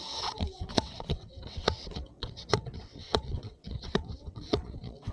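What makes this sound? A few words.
footsteps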